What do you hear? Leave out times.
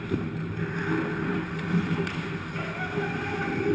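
Ice hockey in play heard from beside the goal: skate blades scraping and carving the ice, with sticks and the puck clacking, over the low hum of the rink.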